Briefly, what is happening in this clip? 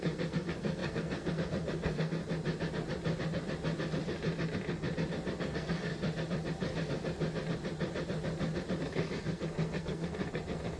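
Narrow-gauge steam locomotive and its train running.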